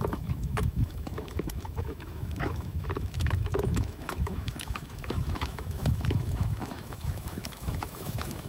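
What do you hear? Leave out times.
Horses cantering over dry prairie grass: an irregular run of soft hoofbeats, thuds and clicks.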